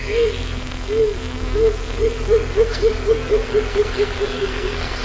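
Red-crowned pigeon (rose-crowned fruit dove) calling: a series of low hoo notes, slow at first, then speeding up and fading away in a bouncing-ball pattern. A steady low tape hum runs underneath.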